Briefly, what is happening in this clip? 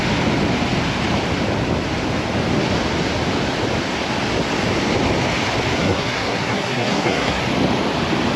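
Small surf breaking and washing up a sand-and-shingle beach, with a steady wind buffeting the microphone.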